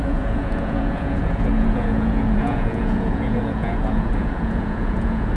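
Steady road and engine noise of a moving car, heard from inside the cabin: a continuous low rumble with a faint hum.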